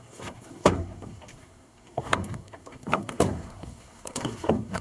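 Rope being yanked hard several times through an auto-locking trucker's hitch, each pull giving a sharp knock or creak as the line tightens against the load, with rope rubbing between pulls.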